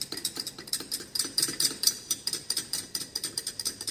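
Glass beaker of titration solution swirled by hand, the electrodes and glass salt-bridge tube clinking against its glass in rapid light ticks, about eight a second. This mixes in the drops of titrant just added.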